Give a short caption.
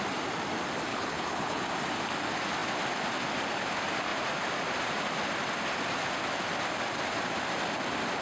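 River whitewater rapids rushing steadily over rocks, a loud, even wash of water.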